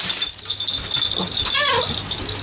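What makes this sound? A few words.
cat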